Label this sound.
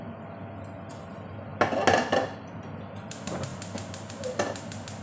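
frying pan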